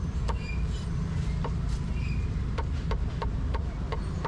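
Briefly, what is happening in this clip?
Meat cleaver chopping pork on a thick round wooden chopping block.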